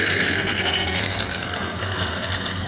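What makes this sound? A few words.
motor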